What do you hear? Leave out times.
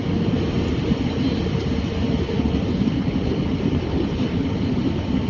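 Airbus A320 cabin noise in flight, heard from a window seat over the wing: a steady roar of engines and airflow.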